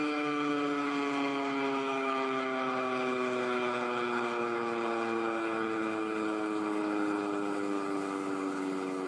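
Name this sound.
tornado siren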